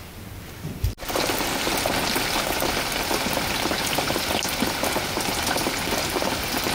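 Rain pattering on surfaces: a dense, even crackle of many small drops, setting in about half a second in and breaking off just before the end.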